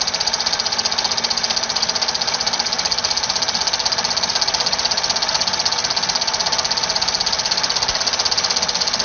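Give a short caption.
Super 8 film projector running, a steady fast mechanical clatter with hiss.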